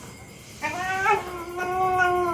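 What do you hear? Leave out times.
Domestic cat yowling in three long, drawn-out calls while a young dog pins and mouths it in rough play.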